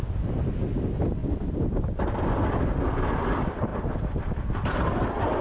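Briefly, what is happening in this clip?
Chevy 3500HD pickup pushing snow with a Boss DXT V-plow.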